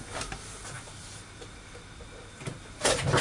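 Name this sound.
sugar pouring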